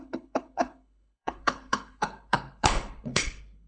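A man laughing in short bursts, then, after a brief cut-out in the audio, a quick run of sharp hand claps, about five a second, the last ones loudest.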